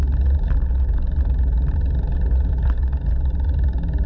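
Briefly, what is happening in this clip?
Steady low rumble of wind buffeting a GoPro action camera's microphone while riding a bicycle, with tyre noise on the paved path.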